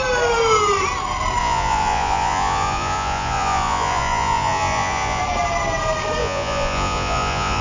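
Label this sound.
siren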